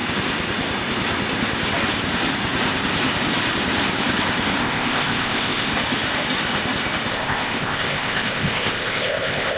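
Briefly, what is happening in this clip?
Southern Pacific freight train cars rolling steadily past, steel wheels clacking over rail joints amid a continuous rumble.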